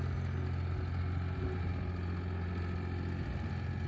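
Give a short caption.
Turbocharged diesel engine of a New Holland LX885 Turbo skid steer running steadily, its note shifting a few times as the engine speed changes.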